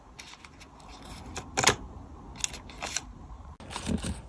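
A few faint, scattered clicks and light taps, like small objects being handled.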